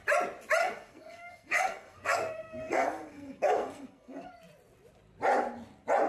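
Kennelled dogs barking: a run of short, sharp barks about every half second, with a pause of about a second just after the middle.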